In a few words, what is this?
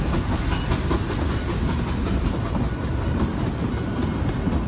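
steam train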